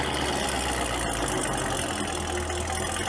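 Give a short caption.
Cadillac CTS-V coupe's supercharged 6.2-litre V8 running at idle as the car creeps past at low speed, a deep steady exhaust note through Stainless Works long-tube headers and a Corsa sport exhaust with no resonators fitted.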